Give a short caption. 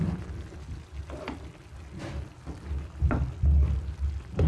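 Wooden spatula stirring cubed sweet potato and onion in a nonstick frying pan, with soft scrapes and a few light knocks against the pan.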